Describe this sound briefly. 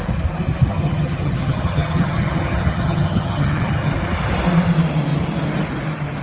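Wind buffeting the microphone.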